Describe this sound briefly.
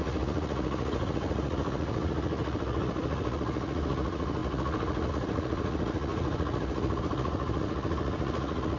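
Engine-driven air compressor for hookah diving running steadily at an even pace, feeding air down the hose to the diver's mask.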